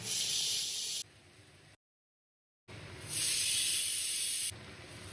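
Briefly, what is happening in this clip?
Green beans and potatoes sizzling in oil in a nonstick wok, a steady hiss in short edited pieces.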